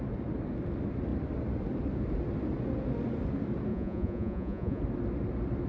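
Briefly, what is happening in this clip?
Car driving along without stopping: steady road and engine noise, a low rumble with a faint engine hum.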